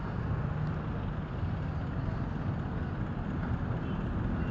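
Steady roadside traffic noise, with a large vehicle's engine running close by as a low, even hum.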